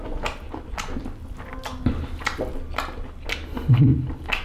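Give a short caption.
Close-miked chewing of rice and boiled beef with mustard leaf, eaten by hand: wet lip smacks and mouth clicks at irregular intervals.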